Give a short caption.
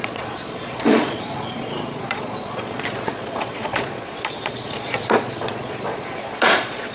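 A heavy bone-chopping golok (machete) test-chopping into a green log. A few scattered knocks come first.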